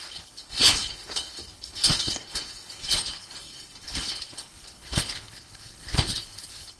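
Someone bouncing steadily on a trampoline: a thump about once a second as the jumper lands on the mat, picked up through the mat by the camera lying on it.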